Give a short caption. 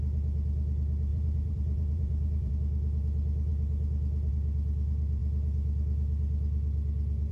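The engine of a 2019-or-later Ram 1500 pickup idling steadily, with a low rumble.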